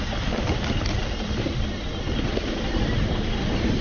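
Wind buffeting the camera microphone on a mountain bike descent, over the rumble of knobby tyres rolling on a dirt trail, with an occasional knock from the bike.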